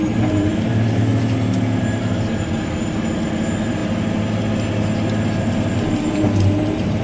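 Tractor engine running steadily under load, pulling a wide heavy harrow through wheat stubble.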